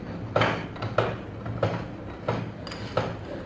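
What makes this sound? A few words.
clicks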